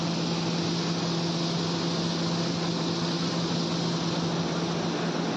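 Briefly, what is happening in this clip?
Wheat destoner machine running steadily: an even mechanical rush with a steady low hum under it.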